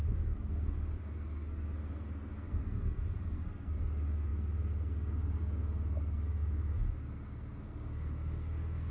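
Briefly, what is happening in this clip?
Porsche 718 Boxster's turbocharged flat-four engine running under way at low revs.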